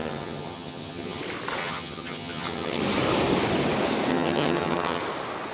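Small surf waves breaking and washing up the sand, with a wash swelling louder about three seconds in and easing off near the end.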